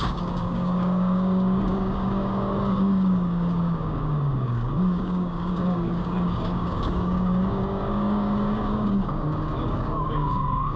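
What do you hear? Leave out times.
Peugeot 206 rally car's engine heard from inside the cabin, running hard at high revs.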